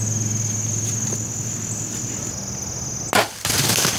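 A bow shot at a whitetail buck: one sharp crack about three seconds in as the arrow is loosed and strikes the deer, followed by the buck bolting off through dry leaves and brush.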